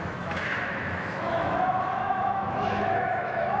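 Ice hockey game play in an indoor rink: a sharp crack of a stick or puck about half a second in, over a steady din of skates and spectators' voices, with one long held shout from about one and a half seconds in.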